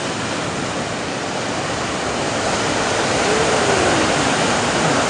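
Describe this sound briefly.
Caribbean Sea surf.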